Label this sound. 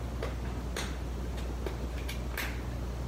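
handled parts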